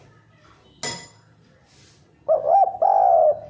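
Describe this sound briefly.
Spotted dove cooing.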